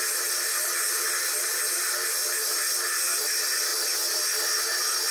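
Foredom bench lathe running while a diamond core drill grinds a hard stone into a sphere, a steady high whir and hiss. The footage is sped up three times.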